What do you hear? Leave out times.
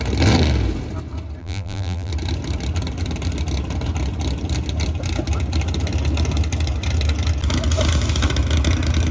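Drag-racing cars at full throttle making a pass down the strip.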